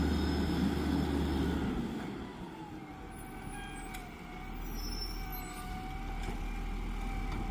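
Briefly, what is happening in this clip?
Volvo garbage truck with a Rapid Rail side-loader body running, with a steady high whine.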